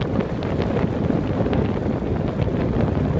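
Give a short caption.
Steady wind noise buffeting the microphone aboard a ferry under way, over the ferry's running noise and the rush of water.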